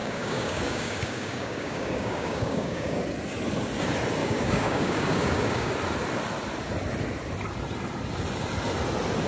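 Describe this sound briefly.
Surf breaking and washing up a sandy beach.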